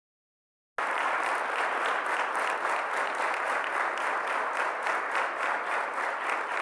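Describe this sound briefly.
Large audience applauding.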